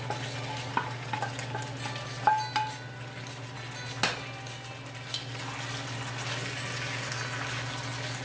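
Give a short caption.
Chicken, green beans and bell pepper sizzling in a hot metal wok as they are stirred and tossed with a wooden spatula.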